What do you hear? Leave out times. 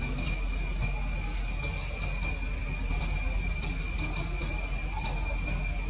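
Steady chorus of insects: several high, continuous trills, some faintly pulsing, over a low background rumble.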